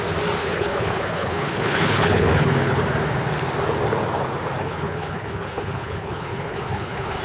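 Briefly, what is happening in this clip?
Road traffic noise.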